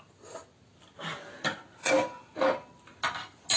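Ceramic plate and cutlery clattering: about six clinks and knocks, the loudest around two seconds in with a short ring after it, and a longer rattle near the end as the plate is set down on the table.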